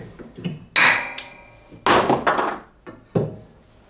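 Pendulum hammer of a homemade Izod impact tester swinging down and breaking a 3D-printed PLA test specimen. A sharp crack with metallic ringing about half a second in is followed by a second, longer clatter about one and a half seconds in and a small knock near the end.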